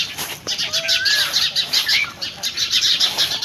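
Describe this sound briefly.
Birds chirping and singing: a dense chorus of high chirps throughout.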